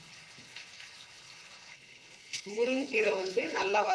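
Chopped onions and freshly added moringa leaves sizzling quietly in hot oil in a metal kadai, with a couple of faint spoon clicks. A voice starts talking over it after about two and a half seconds.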